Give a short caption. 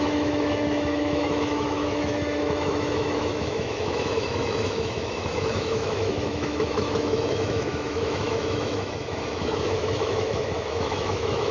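Passenger coaches of an Indian Railways express train passing close by at speed.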